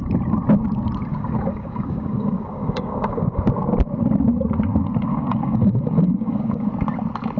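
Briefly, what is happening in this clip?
Sound picked up underwater during an underwater hockey game: a loud, muffled rumble of churning water and bubbles from the players, broken by many sharp clicks and knocks of sticks and the puck on the tiled pool floor.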